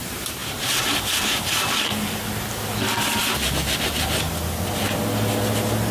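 A cloth rubbed back and forth along the oil pan flange of an engine block, in quick, even scrubbing strokes: one run about a second in and another around three seconds in, then lighter wiping.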